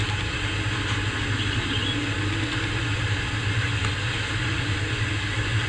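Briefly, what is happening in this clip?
Steady low hum with an even hiss, a constant background machine or room noise without distinct events.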